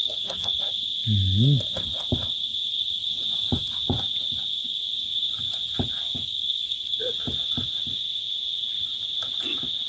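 Steady high-pitched drone of insects, with scattered sharp clicks of a kitchen knife chopping onion and hot pepper on a wooden cutting board.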